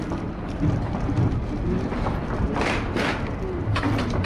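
Wind buffeting the microphone over a low rumble of road and traffic noise while riding through city streets, with a few thuds and a short hissing rush about two and a half seconds in.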